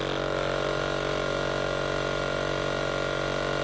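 Roffie RM10 percussion massage gun running at a steady speed: an even motor hum with several pitches held level.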